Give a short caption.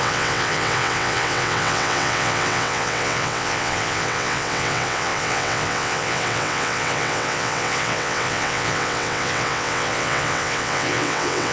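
Motor-driven 3D-printed plastic model of a Ford flathead V8 running steadily.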